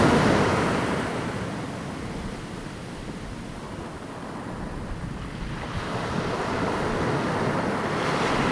In the beach, Sound of the waves
Zoom H2n MS +XY